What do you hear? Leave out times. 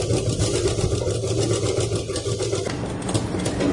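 Sewing machine stitching a seam along a zipper.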